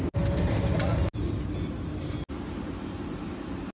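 Low rumble of a train, with a steady hum, broken by abrupt cut-offs about every one to one and a half seconds.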